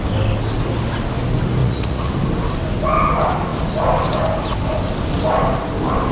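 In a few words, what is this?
dog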